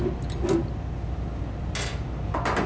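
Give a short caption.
Small metallic clicks and taps of a hand tool working the screws on a laser cutter's sheet-metal control panel.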